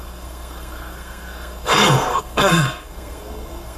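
A man sighs and then clears his throat: two short vocal sounds about two seconds in, each falling in pitch, the first slightly longer and louder.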